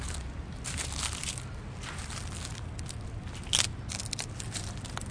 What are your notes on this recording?
Stepping on branches and leaves